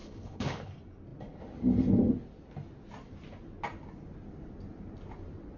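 A person settling at an office desk: a backpack handled and set down, a dull thud about one and a half seconds in, and a few sharp knocks and clicks.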